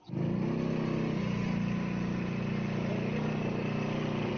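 Small motor scooter engine idling steadily. It comes in suddenly about a third of a second in.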